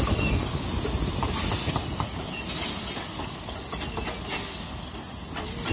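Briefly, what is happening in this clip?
Narrow-gauge train running on the rails: a steady low rumble with scattered sharp clicks from the wheels, and a few short high squeaks.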